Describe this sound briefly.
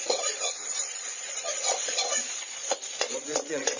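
Chunks of fatty pork sizzling in a dry metal wok (kadai) with no oil added, their own fat rendering out to fry in. A metal spoon stirs them, scraping and clinking against the pan.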